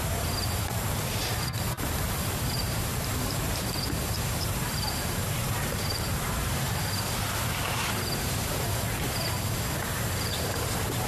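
Outdoor ambience with an insect chirping: a short, high chirp at a steady pitch, repeating about once a second, over a low steady rumble. There are a couple of faint clicks and a brief rustle a little after the middle.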